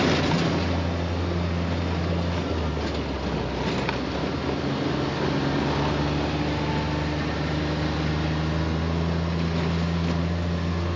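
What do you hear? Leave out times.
Side-by-side UTV engine running steadily while driving on a dirt road, heard from inside the cab.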